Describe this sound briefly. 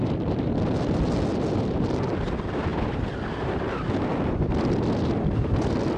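Wind buffeting the microphone: a loud, steady rush of noise, heaviest in the low end.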